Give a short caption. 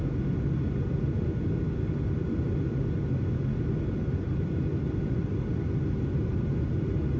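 Cabin noise inside a Boeing 737-800 on approach, heard from a window seat over the wing: a steady low rumble of airflow and the CFM56 jet engines, with a faint steady whine above it.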